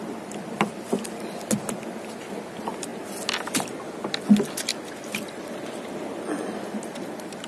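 Wet gill net hauled by hand into a small boat: water pattering and dripping off the mesh, with scattered clicks and knocks against the hull, the loudest about halfway through.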